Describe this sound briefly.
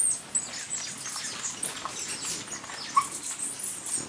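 Hummingbirds twittering.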